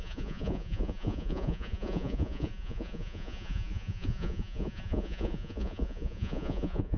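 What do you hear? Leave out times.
Mountain bike descending a rough dirt singletrack at speed: heavy wind rumble on the helmet-camera microphone, with constant rattling and knocking from the bike and tyres over bumps.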